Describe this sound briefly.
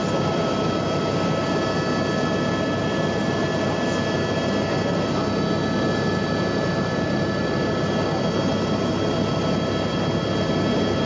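Turbine helicopter in steady cruise flight, heard from inside the cabin: a constant rush of rotor and engine noise with a steady high turbine whine running through it.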